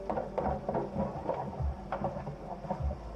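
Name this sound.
kitchen items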